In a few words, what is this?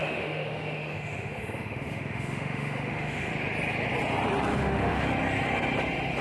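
vehicle engine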